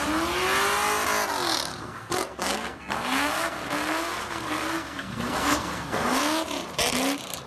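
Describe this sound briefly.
Ford Mustang GT's V8 revving up and falling back over and over as the car spins donuts, its rear tyres squealing.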